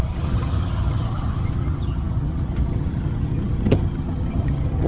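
Trunk lid of a 2009 Mitsubishi Lancer being handled and lifted open after its release has been pulled, giving two light knocks about four and five seconds in, over a steady low hum.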